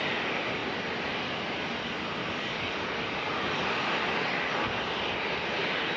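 Jet engines of an Airbus A320 airliner rolling on the runway: a steady, even rushing noise that holds at one level.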